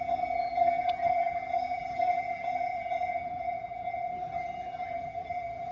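Japanese railway level crossing warning alarm ringing, a repeated clang about twice a second over a steady tone, somewhat quieter from about three and a half seconds in.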